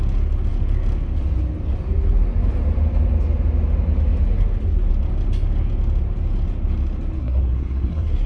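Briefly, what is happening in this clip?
Volvo B7TL double-decker bus's D7C six-cylinder diesel heard from inside the lower deck while driving: a continuous low engine drone and ride rumble.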